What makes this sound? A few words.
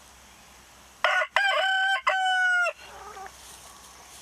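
rooster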